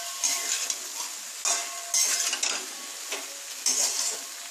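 Metal spatula stirring and scraping chunks of fried vegetables around a metal kadai in uneven strokes, about one every half second to second, with a soft sizzle of frying between the strokes.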